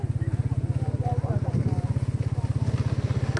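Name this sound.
sled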